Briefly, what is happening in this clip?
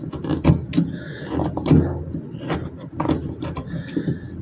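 A small knife scraping and cutting into a wooden board by hand.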